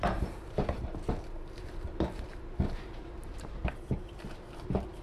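Boiled potatoes being mashed with a wooden utensil in a stainless steel pot: irregular knocks of wood against the pot, about two a second, with the soft mash in between.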